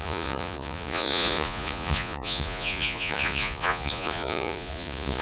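Steel transmission gears and shaft of a Case 580SK backhoe clinking and knocking as they are handled by hand: a scatter of light metal clicks, a scraping rustle about half a second in, and sharper knocks near the end.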